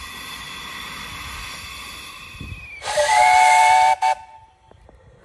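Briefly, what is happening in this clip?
Small steam tram locomotive.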